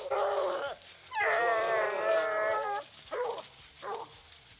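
Walker coonhound baying: a short bawl, then a long drawn-out bawl of about a second and a half, then two short barks near the end.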